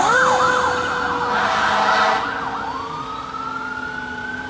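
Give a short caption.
A 2009 Spartan Gladiator Evolution fire engine's siren on a code-3 response.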